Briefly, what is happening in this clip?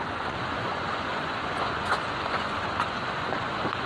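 Shallow creek running over rock ledges in a steady hiss.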